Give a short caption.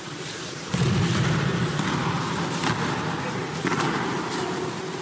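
Thuds of bodies falling onto gym mats as aikido throws land, over a steady low rumble from the busy hall.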